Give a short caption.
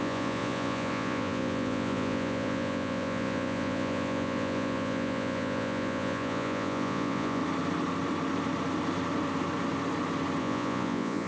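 Komatsu PC200-8MO excavator's diesel engine running steadily during a crankcase blow-by pressure test.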